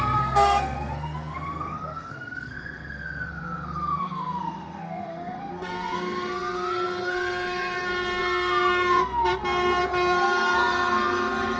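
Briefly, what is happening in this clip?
Scania P410 fire engine leaving on an emergency run.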